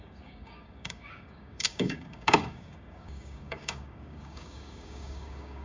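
Self-adjusting wire stripper working on a thin wire, giving a few sharp clicks and snaps as it stripped the insulation partway along the wire. A low rumble builds up behind it in the second half.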